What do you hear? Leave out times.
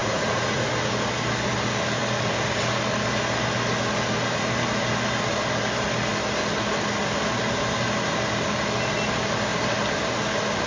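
KitchenAid stand mixer motor running steadily, whipping egg whites until they foam.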